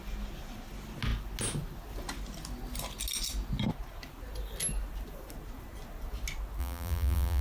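Metal tools and moped engine parts clinking and knocking as they are handled on a work table: two sharp knocks about one and a half seconds in, a cluster of clinks near four seconds, then a few lighter clicks.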